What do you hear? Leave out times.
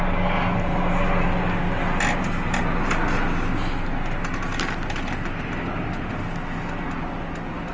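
Distant vehicle engine hum, low and steady, slowly fading away.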